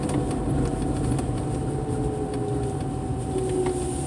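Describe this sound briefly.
A car driving, heard from inside the cabin: a steady low engine and road rumble with a faint constant tone above it.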